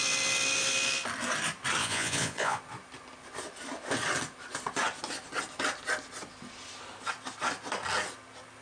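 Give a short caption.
Woodworking machines working thermally modified ash.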